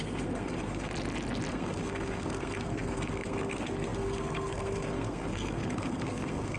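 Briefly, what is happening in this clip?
Soup bubbling at a simmer in a small saucepan.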